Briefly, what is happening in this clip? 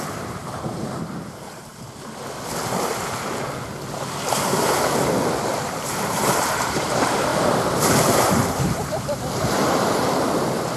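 Wind buffeting the microphone over waves washing onto the shore.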